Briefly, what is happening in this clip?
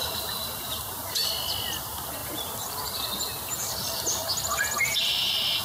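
Mallard ducklings peeping.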